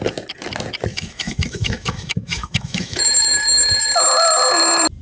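Scissors snipping and crackling through packing tape on a cardboard box. About two and a half seconds in, an alarm clock starts ringing loudly and steadily, then cuts off suddenly near the end.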